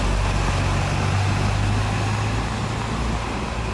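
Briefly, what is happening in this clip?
Double-decker diesel bus moving off and driving close past.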